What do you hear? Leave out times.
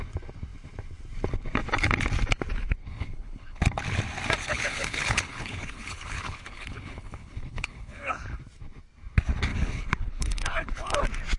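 Husqvarna dirt bike engine running and revving, its pitch stepping up and down through gear changes.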